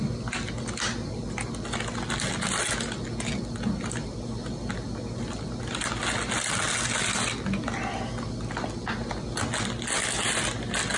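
Plastic graham-cracker sleeve crinkling, with scattered light clicks and taps as crackers are pulled out and laid down in a foil pan. A steady low hum runs underneath.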